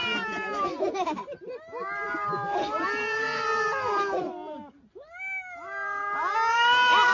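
Cat yowling in three long, wavering calls with short breaks between them, the last growing louder near the end.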